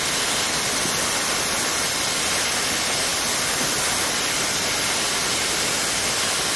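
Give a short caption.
Loud, steady static hiss, like white noise, that cuts in abruptly just before and stays level with nothing else audible through it: noise on the recording's soundtrack rather than a sound of the scene.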